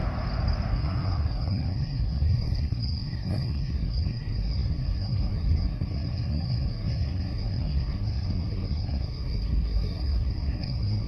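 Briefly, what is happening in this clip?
Crickets chirping steadily over a low rumble from the approaching train's diesel locomotives, which grows slowly louder.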